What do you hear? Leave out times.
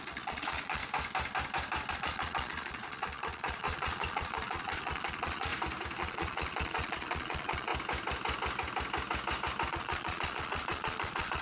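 Single-cylinder diesel engine of a two-wheel walking tractor running under load as it pulls a plough through soil, with a rapid, even knocking beat.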